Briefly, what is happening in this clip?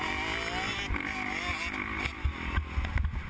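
Motocross dirt bike engine heard from the rider's helmet camera, revving up and falling off over and over as the bike is ridden hard around the track.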